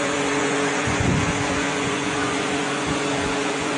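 Steady hum of an electric ventilation fan with constant tones, and a few soft low thumps.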